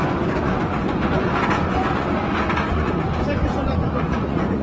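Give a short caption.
Shambhala, a Bolliger & Mabillard hyper coaster, its train climbing the top of the chain lift hill: a steady rattling clatter heard from the ground, with park crowd voices behind it.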